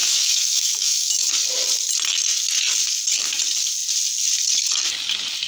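Chopped onions, dried red chillies and spices frying in hot oil in a clay pot, sizzling while a perforated metal spatula stirs and scrapes them around the pot in repeated strokes. The sizzle drops back about five seconds in.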